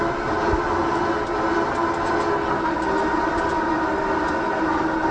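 Battery-powered commercial lawn mower cutting grass: its electric blade motors give a steady whine made of several held tones over an even hiss.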